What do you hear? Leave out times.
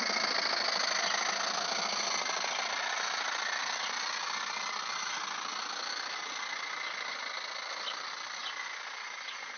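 Coal-fired model steam locomotive running along a garden railway.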